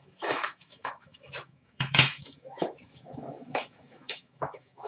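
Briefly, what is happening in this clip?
A small sealed cardboard trading-card box being slit and opened with a knife: an irregular string of short crackles, scrapes and clicks from cardboard and wrapping.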